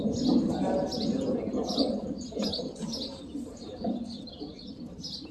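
Small birds chirping in quick, repeated short calls over a low background rumble, growing somewhat quieter toward the end.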